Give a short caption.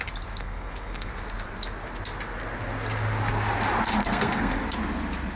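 Dogs playing: claws clicking and scrabbling on porch boards and collar tags jingling as an adult dog and a puppy wrestle.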